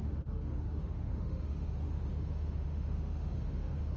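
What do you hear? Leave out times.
Steady in-cabin drone of a Skoda Octavia 1.9 TDI diesel cruising at highway speed: engine and road noise with a strong low rumble underneath.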